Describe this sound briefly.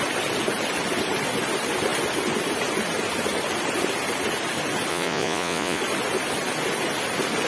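Small rocky stream rushing and splashing steadily over stones in a cascade.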